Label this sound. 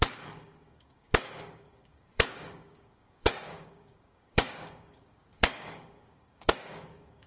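metal bar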